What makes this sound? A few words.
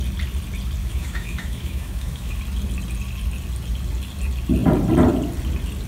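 draining water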